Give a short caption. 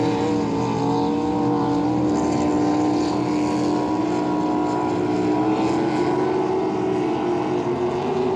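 Racing powerboat engines running at speed.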